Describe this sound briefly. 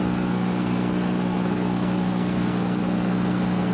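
Small boat motor running steadily at low speed, a constant hum with several steady tones.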